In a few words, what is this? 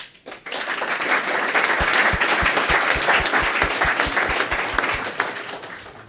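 audience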